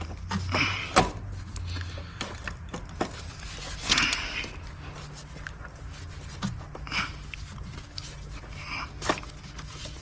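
Hands working a tight plastic wiring connector and trim by the seat: scattered clicks, taps and rustles, with a low steady hum underneath.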